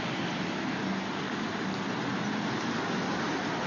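Steady city street traffic noise, an even rumble and hiss with no distinct events.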